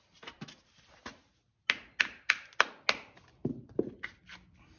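A run of sharp knocks from work on a horse's lifted hoof: five hard ones about three a second, then a few softer ones.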